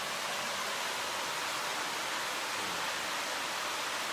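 Steady rushing, bubbling water in a koi sorting bowl, an even hiss with no breaks.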